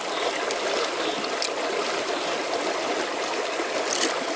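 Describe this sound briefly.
Shallow mountain stream rushing steadily over rocks.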